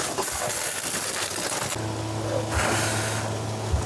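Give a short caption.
Wooden spatula stirring and tossing glass noodles in a hot nonstick frying pan, with repeated short scrapes and taps against the pan over a soft sizzle.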